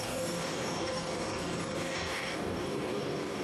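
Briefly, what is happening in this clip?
Table saw with its dust collection running, a loud steady machine drone, as a board on a crosscut sled is fed through the blade.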